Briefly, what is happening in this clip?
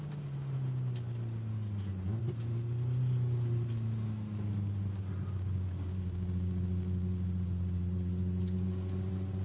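Competition car's engine heard from inside the cabin on a hillclimb run.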